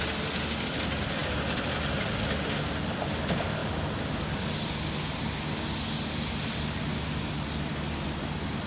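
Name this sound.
crow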